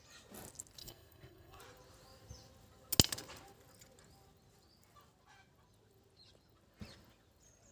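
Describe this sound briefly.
Scattered clicks, taps and short rustling bursts from hands working a raw chicken gizzard, peeling off its tough inner lining.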